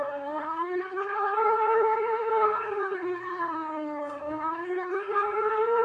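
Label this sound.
siren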